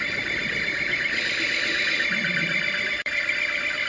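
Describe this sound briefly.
Submarine thrusters heard underwater as a steady, many-toned whining squeal.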